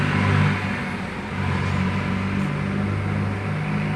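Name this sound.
tractor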